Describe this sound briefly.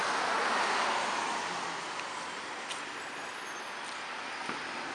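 Street traffic: a city bus driving past.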